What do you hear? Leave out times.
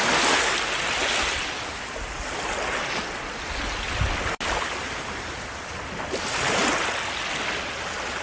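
Small waves breaking and washing up a sandy beach.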